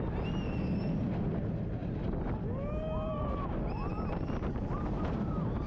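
Roller coaster ride heard from on board: wind rushing over the microphone with the train's rumble underneath, and riders screaming several times, several cries overlapping around the middle.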